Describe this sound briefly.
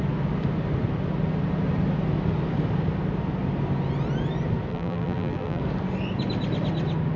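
Steady low hum of idling diesel semi-truck engines, with wind buffeting the microphone.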